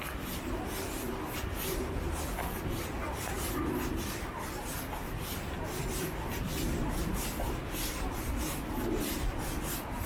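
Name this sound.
footsteps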